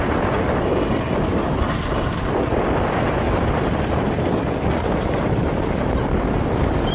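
Steady rushing wind noise buffeting the microphone while riding, with a brief faint rising chirp near the end.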